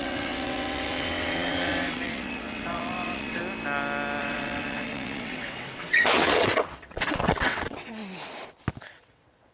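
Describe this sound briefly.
Kawasaki Ninja 300 parallel-twin engine accelerating hard, revs climbing through a gear change or two.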